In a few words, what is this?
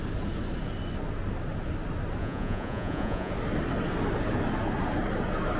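train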